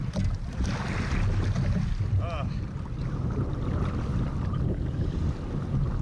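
Strong wind buffeting the microphone over a choppy sea, with waves washing around the kayak.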